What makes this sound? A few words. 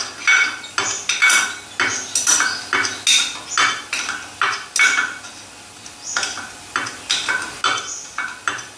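metal shaper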